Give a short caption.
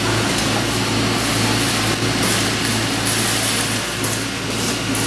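Strippit Fabri Center 1000SX CNC turret punch press running, a steady low hum under a rapid patter of punch strokes as the sheet is moved and punched.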